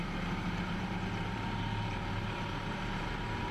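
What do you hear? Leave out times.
Light dump truck's diesel engine running steadily while the hydraulic tipper raises the loaded bed and soil slides out.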